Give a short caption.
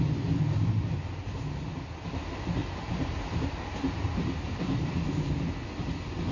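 Ride noise inside a moving ONCF passenger train carriage: a steady low rumble of wheels on rail and the running carriage.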